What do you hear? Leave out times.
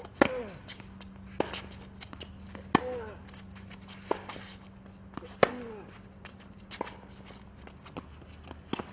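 Tennis rally on a hard court: sharp pops of racket strings striking the ball.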